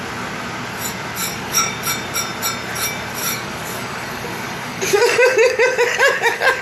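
A woman laughing in a run of short, quick bursts that starts about two thirds of the way in and is the loudest sound, over a steady hum. Before it, faint light clinks of a stainless steel bowl being handled.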